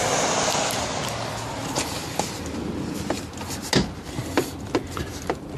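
Plastic interior trim on the car's windscreen pillar being pried apart and handled as a wire is tucked behind it: a rustling scrape for the first couple of seconds, then several light clicks and knocks, the sharpest about four seconds in.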